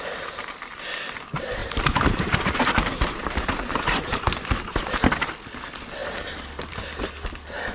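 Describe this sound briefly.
Full-suspension mountain bike (2021 Giant Reign Advanced Pro 29) riding a rough dirt singletrack: tyres rolling over dirt, roots and rock with constant irregular rattles and knocks from the bike, heard close up from a chest-mounted camera.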